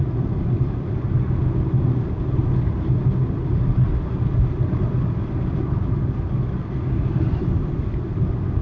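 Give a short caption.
Car interior road noise picked up by a windshield-mounted dash cam while driving: a steady low rumble of tyres and engine at highway speed.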